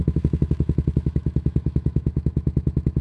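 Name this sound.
motorcycle engine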